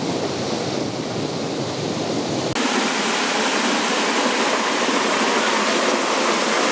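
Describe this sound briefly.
Waterfall pouring over rock ledges into a plunge pool: a steady, loud rush of falling water.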